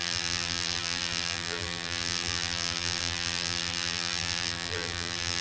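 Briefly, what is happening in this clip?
OmniTurn GT-75 CNC lathe machining a paintball grip part under flood coolant.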